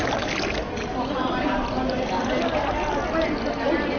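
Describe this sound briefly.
Water running from a street-fountain tap, splashing over hands into a stone basin, with voices chattering in the background.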